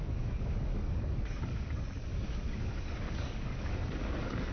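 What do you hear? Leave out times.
Wind rushing over an action-camera microphone as a mountain bike descends a grassy hill trail at speed, a steady deep buffeting with the bike's rattle over the rough ground beneath it.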